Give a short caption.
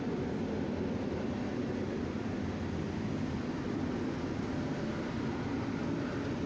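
Lead-recycling rotary furnace running: a loud, steady, deep noise with no breaks.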